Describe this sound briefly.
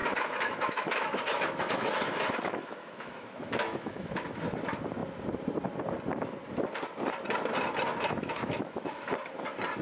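JCB tracked excavator working loose rocky soil: its engine runs under many sharp knocks and clatters of stones against the steel bucket and each other as it scrapes into the rubble.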